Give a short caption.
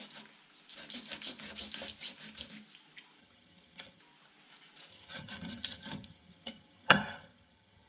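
Large knife cutting through a tilapia on a wooden chopping block: a run of rasping, scraping strokes through skin and scales with a knock against the board, a pause, more strokes.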